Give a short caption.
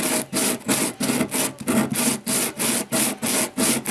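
Sandpaper laid flat.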